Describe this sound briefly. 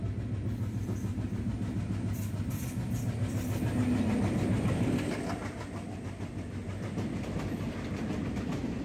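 A WDM-3D diesel-electric locomotive approaches and passes at speed.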